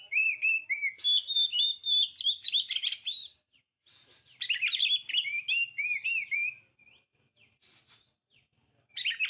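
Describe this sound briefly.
Young oriental magpie-robin (kacer) singing.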